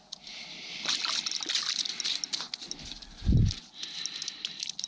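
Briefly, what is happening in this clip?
Small clicks and crackles from a spinning reel, line and snow while a speckled trout is fought up through a hole in the ice and landed.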